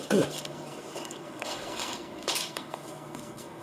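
A man sighs and clears his throat, then bites on dry uncooked macaroni, with a couple of faint short crunches.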